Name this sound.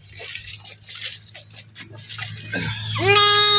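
lamb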